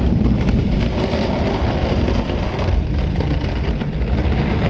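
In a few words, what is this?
skateboard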